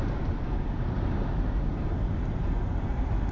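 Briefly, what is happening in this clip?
Steady road noise of a vehicle driving, a dense low noise without distinct tones.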